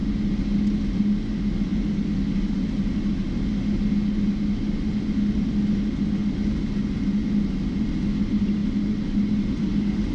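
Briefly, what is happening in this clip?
Cabin noise of a Boeing 777-300ER taxiing, its GE90-115B engines at idle thrust: a steady low hum with a faint, constant high whine above it.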